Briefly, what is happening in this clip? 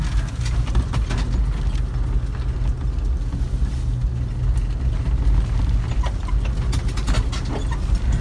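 Vehicle engine running steadily under way, heard from inside the cab as a constant low rumble, with scattered knocks and rattles as it drives over a rutted snow track.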